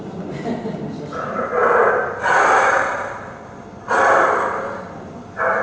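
A recorded animal call played through loudspeakers: about four breathy bursts without a clear pitch, each lasting about a second, with short gaps between them.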